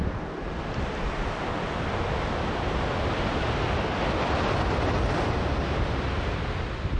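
Ocean surf breaking and washing up the beach, swelling to its loudest about four and a half seconds in and then easing off, with wind rumbling on the microphone.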